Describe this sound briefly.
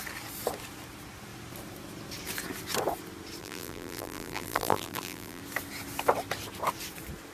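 Paper pages of a coloring book being turned by hand: soft scattered rustles and flicks of paper.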